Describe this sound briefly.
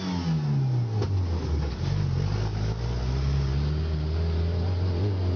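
Off-road 4x4's engine running hard over a muddy track.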